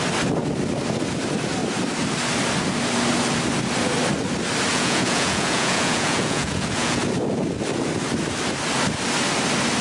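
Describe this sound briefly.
Hurricane winds blowing hard in rising and falling gusts, buffeting the microphone. A faint steady low tone comes and goes in the background.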